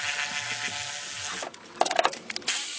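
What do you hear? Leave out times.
Cordless electric ratchet running, spinning off bolts on a truck engine.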